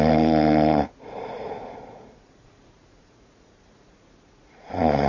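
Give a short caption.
Domestic cat snoring in deep sleep.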